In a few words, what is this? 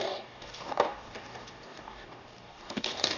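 water pouring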